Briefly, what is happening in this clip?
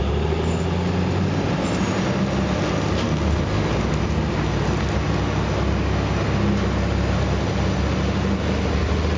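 Manitowoc 4600 dragline's engine running steadily under load as the machine digs and swings its bucket.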